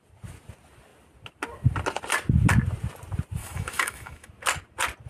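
Handling clicks of a gas blowback airsoft pistol (an Action Army AAP-01 built up as a compact AK): a run of sharp clacks, the loudest coming in two pairs less than half a second apart, with low thumps of handling between them.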